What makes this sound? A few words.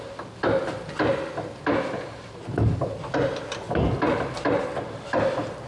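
bus brake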